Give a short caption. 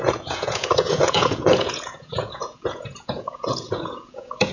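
Close-miked chewing of instant noodles: wet mouth clicks and smacks.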